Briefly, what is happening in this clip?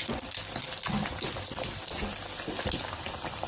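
Egg-dipped pinwheel rolls sizzling in hot oil in a frying pan, with a metal spoon and fork clicking against the pan now and then.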